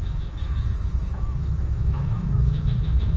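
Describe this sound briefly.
Homemade 12-volt fish-shocker inverter (setrum PAC) humming steadily through its transformer, with a faint high whine above.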